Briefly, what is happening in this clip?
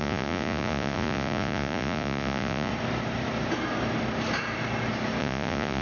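Tracked demolition excavator's diesel engine and hydraulics running steadily under load.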